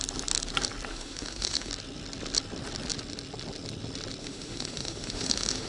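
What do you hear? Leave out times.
Gravel bike rolling over a loose, stony gravel track: tyres crunching on the stones, with frequent clicks and rattles from the bike.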